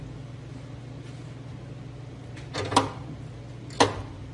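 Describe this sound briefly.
Cordless 1/4-inch impact driver running in short bursts, spinning down and snugging small 10 mm trim nuts. Between the bursts come scattered clicks and knocks of hands working plastic trim, over a steady low hum.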